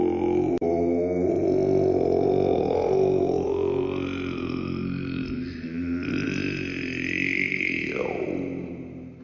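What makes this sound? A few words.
didgeridoo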